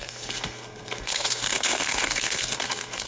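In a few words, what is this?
card pack wrapper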